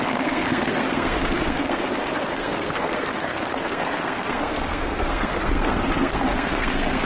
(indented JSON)
{
  "title": "Wasserbach am Restipass, Schmelzwasser",
  "date": "2011-07-08 12:45:00",
  "description": "Schelzwasser in Bach am Restipass, gute Weitsicht, keine anderen Wander.innen, Sonne ist hell und grell, Wind macht zu schaffen",
  "latitude": "46.39",
  "longitude": "7.73",
  "altitude": "2225",
  "timezone": "Europe/Zurich"
}